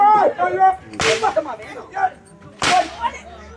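Two sharp whip cracks about a second and a half apart, with raised voices shouting between them.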